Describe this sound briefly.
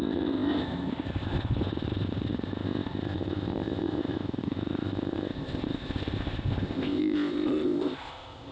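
KTM off-road motorcycle engine running under constantly changing throttle while riding a rough trail, with scattered knocks and clatter.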